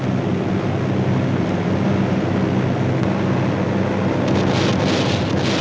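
Steady drone of a B-24 bomber's four radial engines, heard from inside the aircraft, with a crackling hiss joining about four and a half seconds in.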